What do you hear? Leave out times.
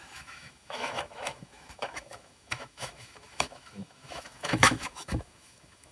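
A cat scrabbling and batting in a cardboard box: claws and paws scraping and tapping the cardboard, and a metal collar tag jingling, in irregular bursts.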